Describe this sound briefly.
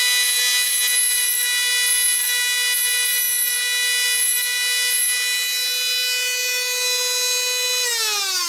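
Dremel rotary tool with a sanding drum running at a steady high whine.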